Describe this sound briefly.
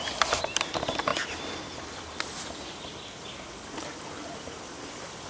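Close rustling and crackling in meadow grass as a red fox cub noses about.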